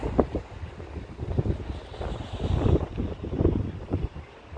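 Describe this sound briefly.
Wind rumbling on the microphone.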